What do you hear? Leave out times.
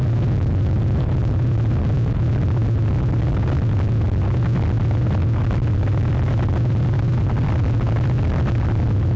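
Loud, steady wind noise buffeting an outdoor microphone, mostly low in pitch.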